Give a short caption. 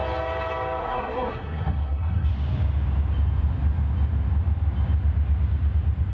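Air horn of an approaching freight train's lead EMD SD40-2 diesel locomotive sounding long, long, short, long: the standard warning signal for a road crossing. A steady low rumble runs underneath and grows louder as the train comes closer.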